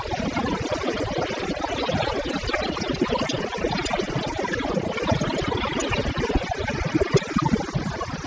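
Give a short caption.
Wind rushing over the helmet camera's microphone as a BMW F800GS is ridden through city streets, its parallel-twin engine running under the wind noise.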